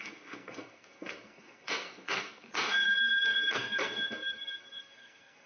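Panel being pushed and knocked into place on a steel PC case: light clicks and knocks, then three loud knocks, the last setting the metal ringing for a couple of seconds while a few more knocks land.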